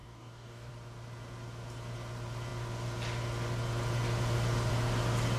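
Steady electrical hum with hiss, swelling gradually louder through the pause.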